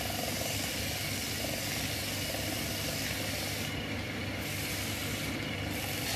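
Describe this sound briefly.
Belt-driven wood lathe running steadily while sandpaper is held against a spinning wooden bowl.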